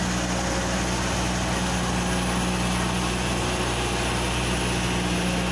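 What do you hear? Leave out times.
Engine of a Marine Travelift boat hoist running steadily, a constant mechanical drone with a fixed pitch.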